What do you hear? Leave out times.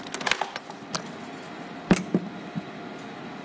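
Hard-shell guitar case being opened and handled on pavement: a run of sharp clicks and knocks from its metal latches and lid.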